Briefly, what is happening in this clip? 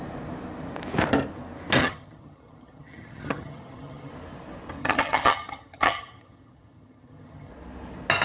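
Kitchenware clattering: a metal grater and dishes knocked and set down in a string of sharp knocks and clinks.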